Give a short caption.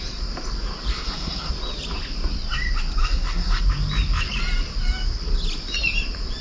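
Several small birds chirping and calling, short calls one after another, over a steady high-pitched hum and a low rumble.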